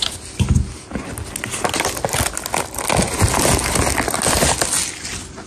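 Plastic shrink wrap being torn and crinkled off a sealed trading-card hobby box with gloved hands: a dense run of crackling, loudest about two and a half seconds in.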